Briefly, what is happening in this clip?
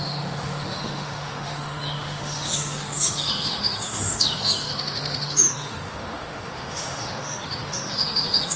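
Several small songbirds singing and calling, with quick high chirps and trills one after another over a steady outdoor hiss.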